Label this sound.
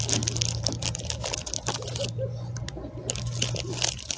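plastic wrapper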